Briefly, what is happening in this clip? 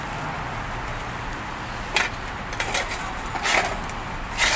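Wire grill grate lifted off a small wood-burning camp stove and a block of firewood dropped into the stove to feed it: about five short metal clinks and wooden knocks over a steady background hiss.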